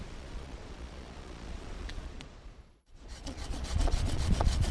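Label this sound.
wood splitting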